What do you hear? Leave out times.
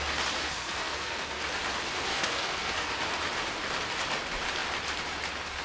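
Steady rain falling during a thunderstorm.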